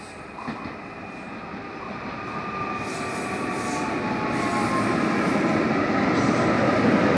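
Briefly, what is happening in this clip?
Fertagus double-deck electric multiple unit (two coupled UQE 3500-series sets) arriving and running past along the platform as it slows.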